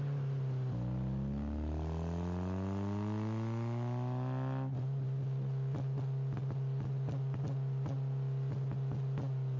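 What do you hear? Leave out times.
Mitsubishi Lancer CE coupe engine through a cheap cannon-style aftermarket exhaust with the resonator removed, loud, revving up through the gears.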